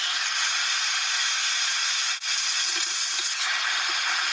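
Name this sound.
gas torch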